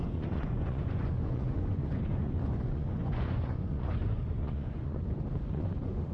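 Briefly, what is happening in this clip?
Dirt bike engine running under way on a paved road, heard from the rider's own bike, its pitch rising and falling with the throttle several times.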